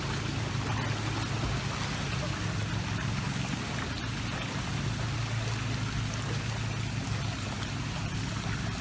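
Steady sound of moving pool water as a dog swims and paddles through it, with a low steady rumble underneath.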